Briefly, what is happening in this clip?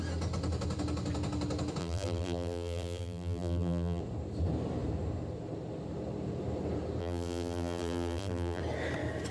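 A steady low rumble.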